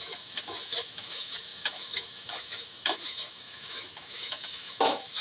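Slotted spatula stirring and scraping chopped potato, bottle gourd and tomato in a pressure cooker pan: a faint, irregular run of clicks and scrapes, with one louder knock near the end.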